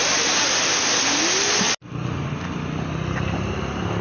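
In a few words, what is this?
rain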